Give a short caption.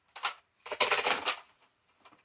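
Plastic Nerf blaster parts and magazines being rummaged through and handled: several bursts of clattering and clicks with short pauses between them.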